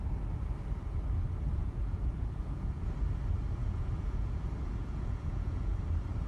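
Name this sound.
car interior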